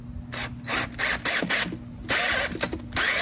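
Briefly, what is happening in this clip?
DeWalt 12V MAX cordless drill/driver driving screws into the flange of a stainless exhaust tip, lightly snugging them down. It runs in a string of short bursts.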